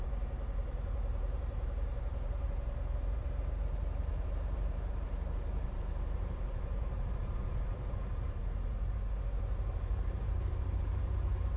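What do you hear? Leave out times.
Semi truck's diesel engine and road noise, a steady low drone heard inside the cab while driving.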